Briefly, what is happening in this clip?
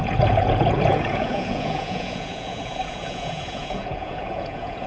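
Scuba diver's exhaled bubbles rushing from the regulator, heard underwater.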